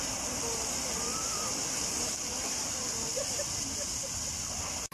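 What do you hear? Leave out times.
Steady rushing spray of a dry-deck pavement fountain's water jets splashing onto the paving, with faint voices of people around.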